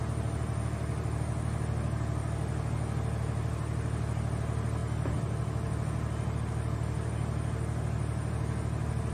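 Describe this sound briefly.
Power unit of a scrap car shell baler running steadily, a constant low drone with no change in speed, while the operator works its hydraulic grab arm.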